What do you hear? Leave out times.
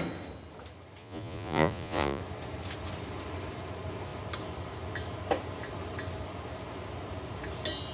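Metal lathe running with a steady hum as its chuck turns a chainsaw cylinder.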